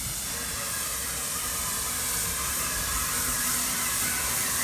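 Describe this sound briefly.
GWR 1500 class pannier tank steam locomotive No. 1501 drawing into a platform, its steam hissing steadily and growing louder as it comes close.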